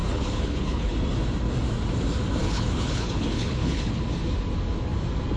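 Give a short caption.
Freight train of covered hopper cars rolling past close by, a steady loud rumble of steel wheels on the rails.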